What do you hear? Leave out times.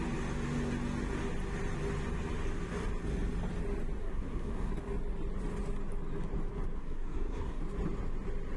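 Steady engine drone of a heavy road vehicle cruising at highway speed, with continuous tyre and road noise, heard from inside the vehicle.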